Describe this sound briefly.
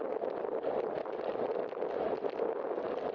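Steady rushing noise of a bicycle ride picked up by a bike-mounted camera: wind and tyres on wet pavement, with a fine, continuous crackle of small ticks.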